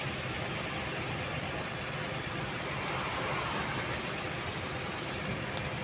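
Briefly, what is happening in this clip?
Steady engine and road noise heard from inside a moving vehicle on a highway.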